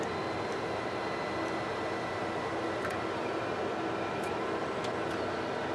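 Steady whirr of cooling fans in a server cabinet, with a constant hum. Three light clicks, about two and a half, four and five seconds in, as a card is pushed into the UPS slot by hand.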